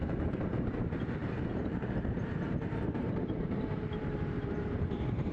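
Riding noise on a moving scooter: a dense rush of wind and road noise over the scooter's running engine. A faint steady tone comes in about halfway through and stops near the end.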